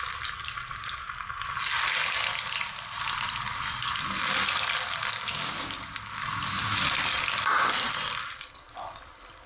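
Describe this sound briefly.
Potato-stuffed bread roll deep-frying in hot oil in an iron kadhai.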